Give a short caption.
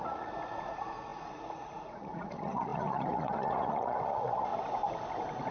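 Muffled underwater water noise picked up by a diving camera.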